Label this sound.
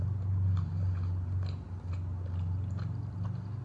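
chewing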